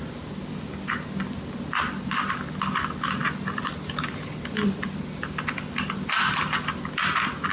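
Rubik's Cube being twisted in the hands: its plastic layers clicking and clacking as they turn, in a faint, irregular run of short clicks, with a louder pair near the end.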